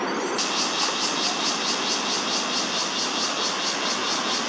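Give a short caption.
Steady low rumble of city traffic throughout.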